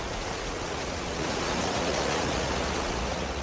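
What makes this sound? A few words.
surf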